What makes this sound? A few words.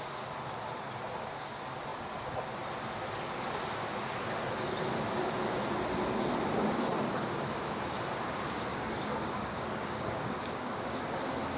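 road traffic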